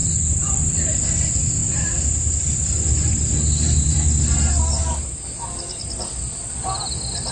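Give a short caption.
Evening insects, crickets among them, chirring in a steady high thin drone with short pulsed trills now and then.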